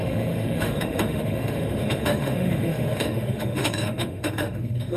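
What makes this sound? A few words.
harness buckles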